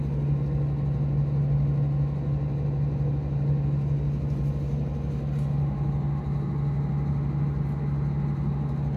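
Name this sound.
machine hum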